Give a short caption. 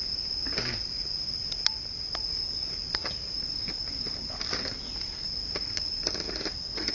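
Insects calling in one steady, high-pitched tone, with scattered sharp clicks and a few brief rustles over it.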